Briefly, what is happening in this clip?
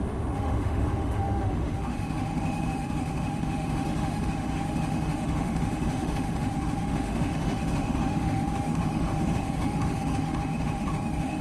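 British Rail Class 50 diesel locomotive's English Electric 16-cylinder engine running as the locomotive moves slowly along the line.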